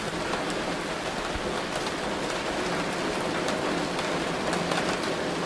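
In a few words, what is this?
rain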